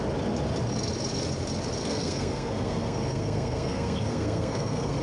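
Khlong Saen Saep canal express boat under way: its diesel engine runs at a steady loud drone, mixed with the rush of water and wind along the open-sided boat.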